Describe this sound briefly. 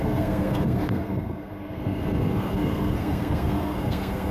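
A steady low mechanical rumble with a hum of several steady tones and a few faint clicks.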